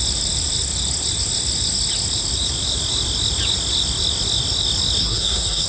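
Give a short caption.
A steady chorus of autumn grass insects, crickets among them, trilling in softly pulsing high notes at several pitches, over the low, even rush of a swollen, fast-running creek.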